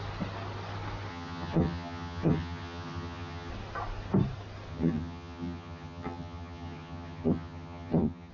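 Footsteps on a wooden deck: about seven dull, irregularly spaced knocks over a low steady hum.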